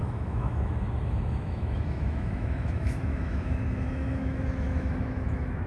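Low rumble of wind on the microphone under the faint, steady drone of a distant FMS Pitts Special 1400 electric RC aerobatic plane's motor and propeller in flight, clearest from about two and a half to five and a half seconds in.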